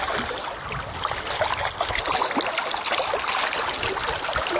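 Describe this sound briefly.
River current gurgling and splashing close by, with many small irregular splashes.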